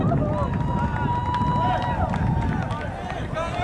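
Distant voices shouting across a soccer field, with one call held for over a second. Underneath is a steady low rumble of wind on the microphone.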